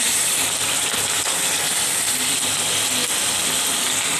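Puffed methi puri deep-frying in very hot oil in a kadhai, a steady sizzle. A single sharp tap right at the start, with a couple of faint ticks a little over a second in.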